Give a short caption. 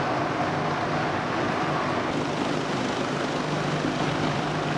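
Industrial bowl cutter running, its rotating bowl and blades chopping chunks of fish paste for fish cake: a steady machine noise.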